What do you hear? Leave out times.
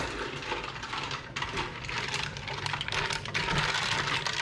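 Mussels in their shells tipped into a pan of hot, reducing cider cream sauce and stirred: shells clatter and click against the pan over a steady hiss.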